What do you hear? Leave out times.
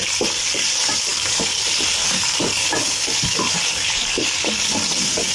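Sliced red onions hitting hot oil in a deep pot, setting off a steady sizzle with scattered pops and crackles as they begin to fry.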